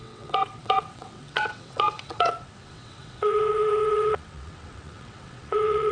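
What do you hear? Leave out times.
Telephone handset lifted with a click, a number dialed in a quick run of push-button tone beeps.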